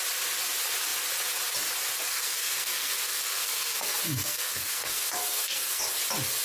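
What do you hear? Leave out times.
Stir-fried vegetables sizzling steadily in a wok, with a spatula scraping and clicking against the pan as they are tossed.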